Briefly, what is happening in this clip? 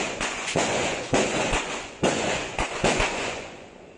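Fireworks and firecrackers going off in quick succession.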